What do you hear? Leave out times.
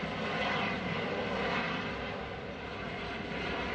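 Air ambulance helicopter's engines and rotor running at high power as it takes off and flies away.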